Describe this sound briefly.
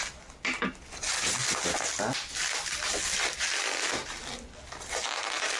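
Bubble wrap crinkling and crackling in irregular bursts as it is handled and pulled open by hand around a parcel.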